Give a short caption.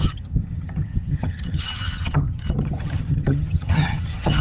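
Spinning fishing reel working under the load of a hooked snapper.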